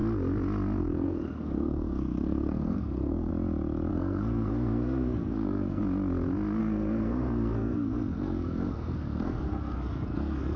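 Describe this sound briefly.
Off-road dirt bike engine heard from on board, revving up and down over and over as it is ridden hard along a twisting dirt trail.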